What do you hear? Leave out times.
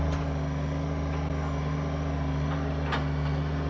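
Kubota BX23S compact tractor's three-cylinder diesel engine running steadily while its front loader works a trenching bucket into the ground to pry out a tree stump. Occasional sharp knocks and short high chirps sound now and then over the engine.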